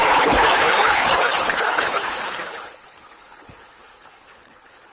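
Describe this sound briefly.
Steady rush of falling, splashing water from pool water features pouring into the pool.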